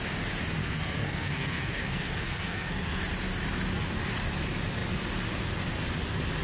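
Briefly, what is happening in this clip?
Fountain jets and a thin cascade over a stone ledge splashing steadily into a pool: an even hiss of falling water, with a low rumble underneath.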